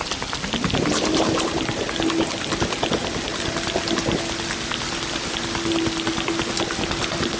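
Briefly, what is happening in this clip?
Footsteps crunching on a leaf-strewn stone and gravel path, with dense crackling clicks throughout.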